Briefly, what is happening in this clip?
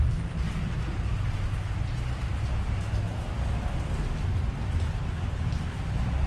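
Steady rain falling on an awning and wet pavement, with scattered drip ticks over a constant low rumble.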